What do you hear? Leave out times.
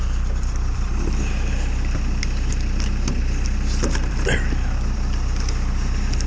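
Telehandler's diesel engine running steadily, with a few scattered sharp clicks and knocks.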